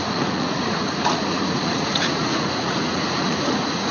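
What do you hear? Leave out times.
Small single-deck lake tour boat with steady water and motor noise, a faint steady high tone, and a few light clicks.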